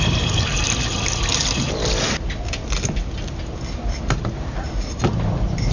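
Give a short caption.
Running water splashing onto aloe vera leaves as they are rinsed over a wicker basket.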